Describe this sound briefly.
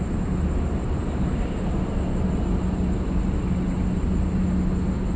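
Steady low mechanical rumble with a constant hum, and a thin high steady whine above it.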